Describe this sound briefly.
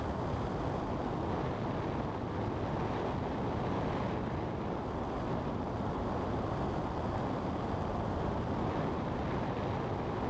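Steady rush of wind and airflow over a small aircraft in flight, buffeting the microphone, with no change.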